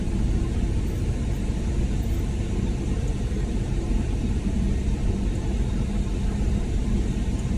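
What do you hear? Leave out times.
Automatic car-wash gantry running over a car: a steady low rumble of machinery mixed with the wash of water and rotating brushes, with no break or sudden event.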